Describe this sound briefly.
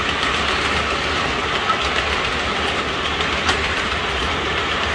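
Model passenger train running on a model railway layout: a steady rolling rattle of small wheels on the track, with a few sharp single clicks along the way.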